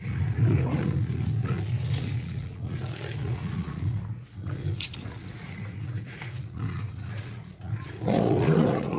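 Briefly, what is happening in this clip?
A group of lions growling and snarling over a carcass as they feed.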